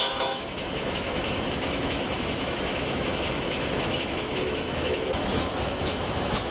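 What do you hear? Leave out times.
Steam-powered sawmill running: a large belt-driven circular saw and its drive machinery make a steady, loud mechanical din, with a few sharp knocks.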